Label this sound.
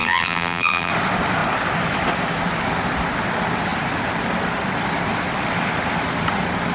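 chimpanzee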